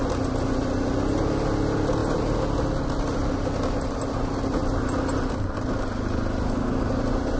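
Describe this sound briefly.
Kawasaki KLE 500's parallel-twin engine running steadily as the bike rides a rough gravel track, with wind and road noise rumbling underneath.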